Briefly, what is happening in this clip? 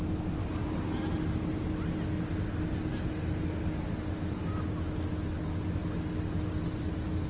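Steady low rumble of jet aircraft engines from the nearby airport.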